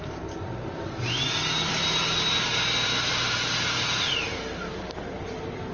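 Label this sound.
sink fixture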